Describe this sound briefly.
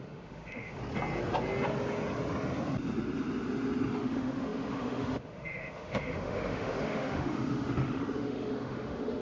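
JCB 3DX backhoe loader's diesel engine working under load as its front bucket pushes and levels loose dirt, the engine pitch rising and settling. Its reversing alarm sounds in short bursts of rapid beeps a few times.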